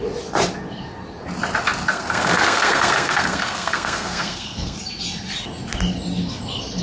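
Sliding metal-mesh security screen door being opened: a couple of sharp clicks, then a rattling run of rapid ticks for about two seconds as it rolls along its track.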